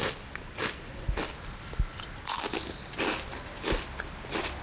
chip bite 2
biting a chip
bite, chew, chips, crunch, crunching, eat, eating, food, OWI